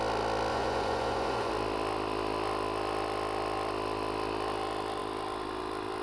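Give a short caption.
The small 12-volt air compressor built into a JF.EGWO jump-starter pack running steadily as it pumps up a nearly flat car tire.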